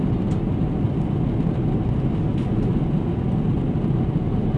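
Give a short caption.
Steady airliner cabin noise of a Boeing 777-300ER at cruise altitude: an even, deep rush of airflow and engines that does not change.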